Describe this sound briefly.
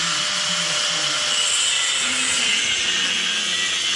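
Angle grinder with a cut-off disc cutting through a steel bike frame.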